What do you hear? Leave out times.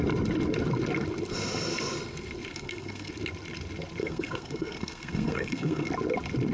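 Scuba diver breathing through a regulator underwater.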